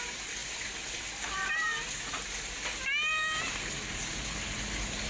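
Kitten meowing: three short, high-pitched meows about a second and a half apart, the last one the loudest.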